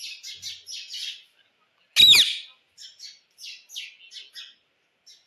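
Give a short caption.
Indian ringneck parakeet chattering in quick high bursts.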